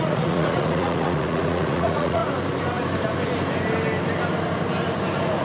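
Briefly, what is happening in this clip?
Tractor engines idling steadily, with people talking over them.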